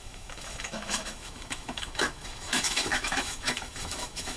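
Cardboard box and plastic water bottle being handled as the box is opened and the bottle taken out: irregular clicks, taps and rustles, the sharpest a little past halfway.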